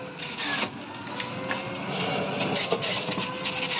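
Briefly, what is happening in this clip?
Electric centrifugal juicer starting up and running loudly as peeled orange segments are pressed down its chute. Its motor whine rises and falls in pitch, with gritty grinding from the fruit on the spinning grater.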